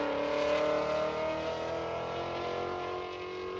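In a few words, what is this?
race car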